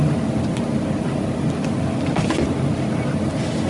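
Steady low room hum with two short knocks about two and a half seconds in, from a hardcover book being handled and set down.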